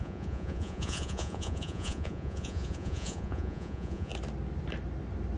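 Stationery handled on a wooden desk, a ring binder being moved and a pen held: scattered light clicks and clinks, with one sharper click near the end.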